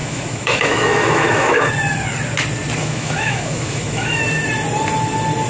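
Disc tray of an HDT Premier-98d karaoke DVD player drawing a disc in, with a couple of sharp clicks and a knock in the first two seconds as the tray shuts. Soft wavering, gliding pitched calls follow, the last one held for over a second near the end.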